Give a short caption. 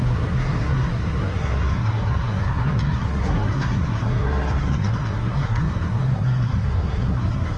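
Car engine and road noise heard from inside the cabin while driving on a race circuit: a loud, steady low drone with no clear rises or falls.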